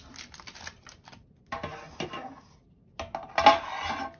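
Metal trading-card tin handled in three bursts of clinks and scrapes, the loudest near the end with a brief metallic ring.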